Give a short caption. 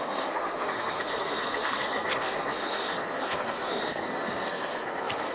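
Jungle ambience: insects and birds calling over a steady hiss.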